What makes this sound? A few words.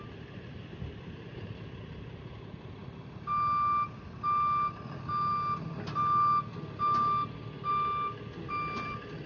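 reversing alarm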